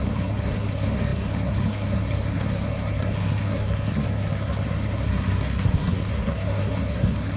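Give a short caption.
Cat 302.5C mini excavator's diesel engine idling steadily.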